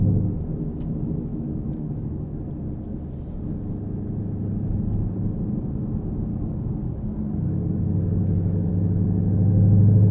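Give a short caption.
Car engine and road noise heard from inside the cabin, a steady low hum whose pitch and loudness drift as the car speeds up and slows on a winding road.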